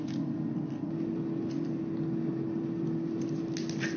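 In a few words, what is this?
onion skin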